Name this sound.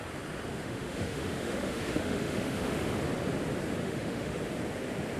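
ocean waves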